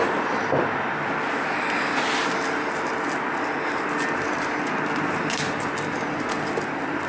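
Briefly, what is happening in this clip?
Hands spreading and pressing sushi rice onto a sheet of nori: faint soft pats and scattered light taps over a steady low room hum.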